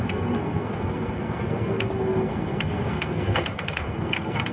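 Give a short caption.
Cabin noise inside a moving bus.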